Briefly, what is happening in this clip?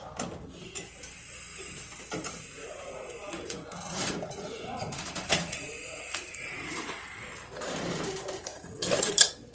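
Scattered clicks, taps and rustles of electrical wires and pliers being worked at a metal junction box.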